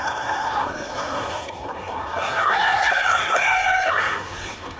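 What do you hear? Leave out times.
A large flock of native chickens clucking and calling over one another, with roosters crowing several times.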